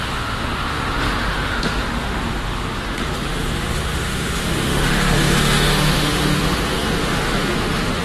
In the corner of the basketball court, traffic sound, Binaural recordings, Sony PCM D100+ Soundman OKM II